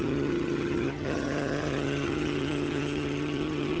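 Single-cylinder engine of a Honda CG 160 Fan running through an open, unbaffled Doré aftermarket exhaust, pulling steadily at road speed. The note breaks briefly about a second in, then carries on steady.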